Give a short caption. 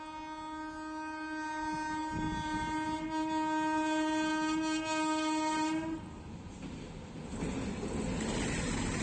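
Indian Railways WAP-7 electric locomotive sounding its horn in one long blast that grows louder as the train approaches.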